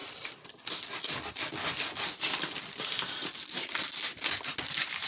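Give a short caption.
Plastic stretch wrap crinkling and tearing as hands pick and pull at a wrapped cardboard box, with irregular sharp crackles throughout.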